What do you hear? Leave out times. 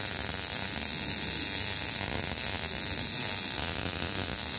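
MIG welding arc burning steadily as a bead is laid, a continuous dense crackle and hiss.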